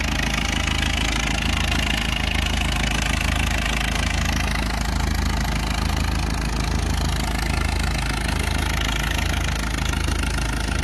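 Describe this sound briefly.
Case CC tractor's four-cylinder engine running steadily with a regular low beat while it drives a belt-driven brake fan through its flat belt.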